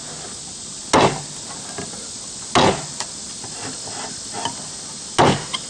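A knife struck down on the top of a can of evaporated milk to punch it open in place of a can opener: three sharp strikes, a second or two apart.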